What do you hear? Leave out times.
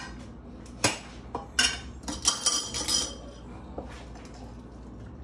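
Metal spoon clinking against a glass baking dish.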